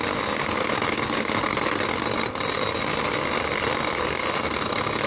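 Battery-powered toy blender running steadily, its small motor whirring as it spins the toy fruit pieces in the jar.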